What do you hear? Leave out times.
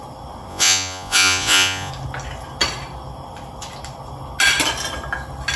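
Metal ladle clinking against the serving bowl and the rim of the soup pot as shrimp are scooped into boiling soup: about six sharp clinks.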